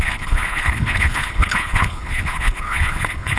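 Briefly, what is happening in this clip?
Mountain bike ridden fast on dirt singletrack: wind buffets the microphone while the tyres roll over the dirt and the bike rattles, with frequent short knocks over bumps.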